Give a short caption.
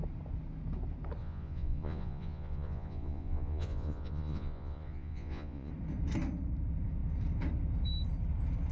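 Semi-trailer landing gear being cranked by hand: a few knocks.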